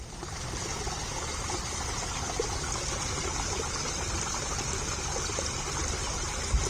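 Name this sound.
stream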